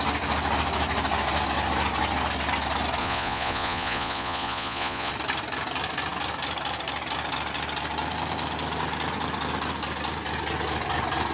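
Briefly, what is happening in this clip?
1975 Pontiac Trans Am drag car's V8 running steadily at idle through open headers.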